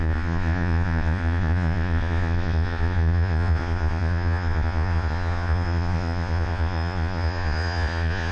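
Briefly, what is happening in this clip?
Jet airliner on final approach to land.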